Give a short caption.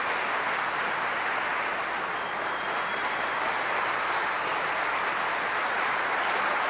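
Concert audience applauding steadily at the close of a recital, a dense, even clapping that holds at one level throughout.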